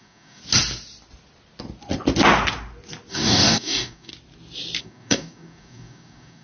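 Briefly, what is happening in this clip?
Small magnet balls clicking and snapping together in irregular sharp clicks, some in quick clusters, as layers of them are split off with a card and blocks are pressed into place.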